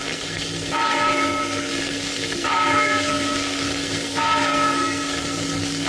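Church bell tolling, four evenly spaced strokes about 1.7 seconds apart, each ringing on and fading before the next. Under it runs a steady low hum.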